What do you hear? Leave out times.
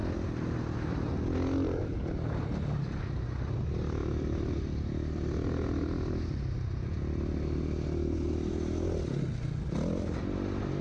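KTM dirt bike engine revving hard as it laps a motocross track, heard on board: the pitch rises and falls with the throttle and dips briefly several times as the rider shifts or rolls off for corners.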